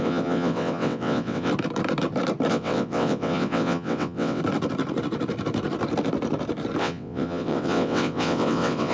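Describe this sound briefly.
Fingernails tapping and scratching fast and aggressively on a windowsill: a dense run of quick clicks and scrapes broken by a few short pauses.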